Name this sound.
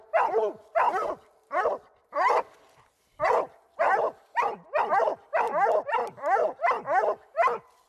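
dog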